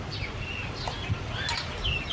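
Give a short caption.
Birds chirping in short, quick calls, with a few sharp clinks of metal kitchenware: a spoon on a steel bowl and a cleaver on a wooden board.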